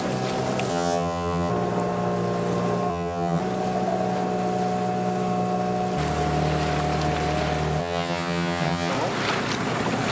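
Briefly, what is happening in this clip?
Outboard engine of a RIB running under way across the bay, its pitch stepping up and down several times as the throttle changes.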